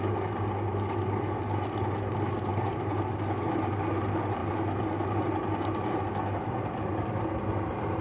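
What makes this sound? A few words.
meat grinder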